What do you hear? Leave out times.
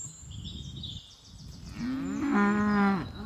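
Cows mooing.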